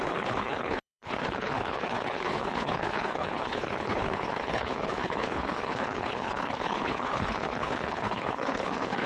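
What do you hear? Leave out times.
Heavy, steady rain.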